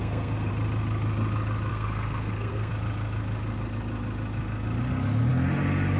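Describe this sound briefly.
Arriva London single-decker bus ENX25: five evenly spaced door-warning beeps with two heavy knocks as the doors shut.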